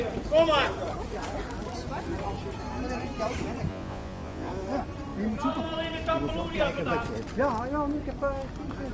The ambience from the Dappermarkt - supposedly one of the most intercultural markets of Amsterdam. City's residents of Surinamese, Antillian, Turkish, and Moroccan origin learned how to mimick the real Dutch business calls of the fruit and fish sellers: Ja, ja, kom op, echte holandse ardbeien.. lekker hoor..